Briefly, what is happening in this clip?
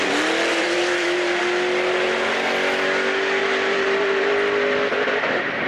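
Dodge Challenger's engine revved hard and held at high revs with tyres spinning in a burnout.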